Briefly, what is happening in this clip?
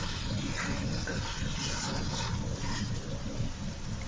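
A wooden spatula stirs chicken pieces in spices and oil in an aluminium pot, the meat sizzling in its own juices, with a few short scrapes against the pot over a steady low rumble.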